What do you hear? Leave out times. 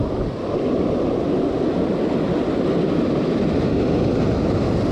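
Steady rushing of wind over the microphone and sea water around the boat.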